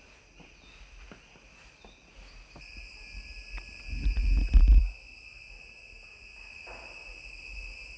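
Steady high-pitched insect chorus in the reserve's vegetation, growing louder about two seconds in. About four seconds in, a low rumble lasting about a second is the loudest sound.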